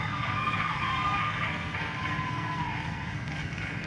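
Audience applause at an ice rink after a skating program ends, with a thin steady tone over it for the first second and a half.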